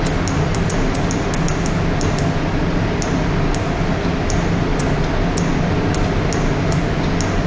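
Computer mouse scroll wheel clicking as a document is scrolled: irregular runs of quick, light ticks, bunched at the start and near the end with sparser ticks between, over a steady room hum.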